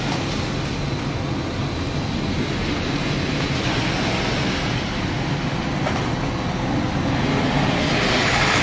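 Model train running along the layout's track, a steady running noise that gets louder over the last couple of seconds.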